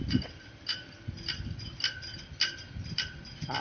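Flagpole halyard ropes slapping against hollow metal flagpoles in a strong wind: irregular clinks and knocks with a metallic ring, roughly two or three a second, like a 'symphony' of 'dok dok' sounds. A low wind rumble on the microphone runs under them.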